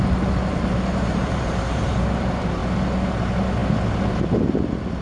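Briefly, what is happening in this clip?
Doosan DX255LC excavator's DL06P six-cylinder diesel engine running steadily, with a few short knocks and brief squeals over the engine hum.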